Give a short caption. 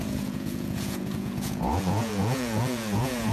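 Partner P70 two-stroke chainsaw felling a tree: the engine runs at high revs into the cut, its pitch sagging and recovering as it loads up in the wood.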